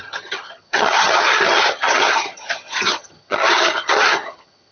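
Dry linguine and its cardboard box being handled: a few bursts of dry rustling and crunching, the longest about a second.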